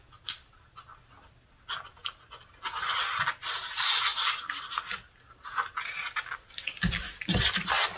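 Elastic cord being pulled through a punched hole in a fabric-covered planner cover: a long scratchy rub as the cord slides through, around the middle, amid small taps and rustles of handling. Near the end a few soft thumps as the cover is pressed flat.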